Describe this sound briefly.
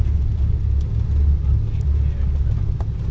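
Twin-engine Cessna's piston engines and propellers running while the plane taxis after landing, heard inside the cabin as a steady low drone.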